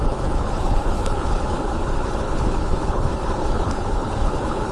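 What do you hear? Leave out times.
Suburban NT-30SP RV furnace blower running steadily after a test fire: an even rushing noise with a low hum and a faint steady tone, and a few light clicks.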